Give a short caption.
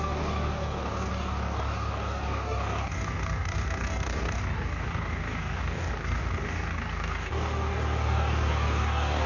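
Diesel engines of tractors and earth-moving machinery running at idle and under load, the engine sound changing abruptly several times.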